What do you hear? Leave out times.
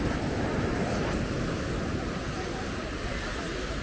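Ocean surf breaking and washing up the sand, with wind rumbling on the microphone and a background murmur of beachgoers' voices. The sound is a steady, even rush.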